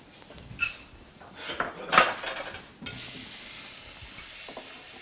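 Kitchen dishes and utensils clinking, two short ringing knocks about one and two seconds in, then a steady hiss that starts suddenly about three seconds in and keeps up.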